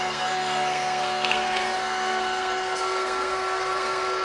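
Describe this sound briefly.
Handheld plunge router running at a steady high whine as it is swung around a circle-cutting jig, its bit cutting through a round tabletop.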